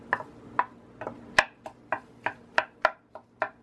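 Wooden spoon knocking and scraping against a glass baking dish in quick, even taps, about three a second, as it turns over pieces of chicken and garlic being oven-dried.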